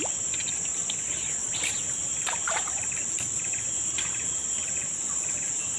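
Insects shrilling steadily in a high, unbroken drone, with a few short sharp clicks, the sharpest about three seconds in.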